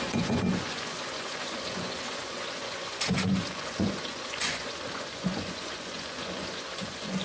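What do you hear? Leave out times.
Steamed beef pieces frying crisp in hot oil in a black karahi, a steady sizzle. A few knocks and clinks of utensils against the pans break in.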